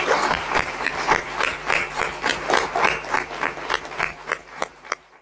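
Audience applauding, with one person's sharp claps standing out in a steady beat of a little over three a second; the applause fades out near the end.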